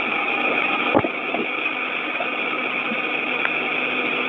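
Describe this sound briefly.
Open air-to-ground radio channel: a steady, band-limited static hiss with a faint hum under it. It is broken by a few sharp clicks and short crackling bursts.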